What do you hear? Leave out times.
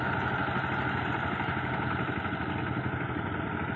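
Engines of two-wheel power tillers running steadily as the machines work a flooded paddy field.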